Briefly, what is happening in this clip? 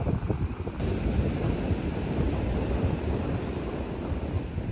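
Ocean surf washing onto the beach, with wind buffeting the microphone.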